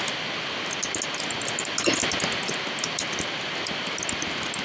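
Computer keyboard typing: faint, irregular key clicks that start about a second in.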